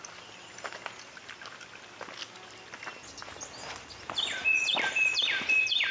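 A hiker's footsteps on a trail, faint at first and becoming loud about halfway through, roughly two steps a second. A bird sings a loud, repeated whistled phrase over the later steps.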